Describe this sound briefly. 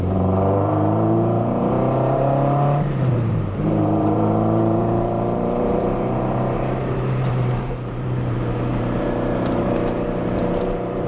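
Toyota MR2 Spyder's mid-mounted 1.8-litre four-cylinder engine heard from inside the cabin while driving.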